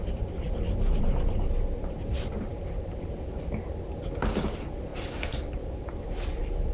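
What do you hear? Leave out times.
Pencil writing on notebook paper: faint scratching strokes that come and go, with a few sharp clicks in between.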